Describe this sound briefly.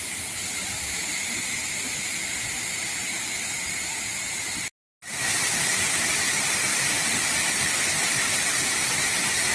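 Steady rush of water spilling over a dam's concrete weir.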